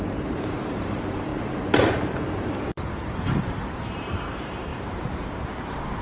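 Outdoor ambience with a steady hiss. About one and a half seconds in, a short whoosh sweeps downward. After a brief dropout, a steady high insect buzz carries on to the end.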